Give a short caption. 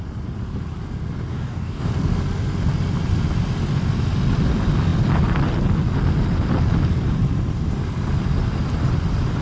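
Wind rumbling on the microphone while riding along a road, with a steady vehicle drone underneath.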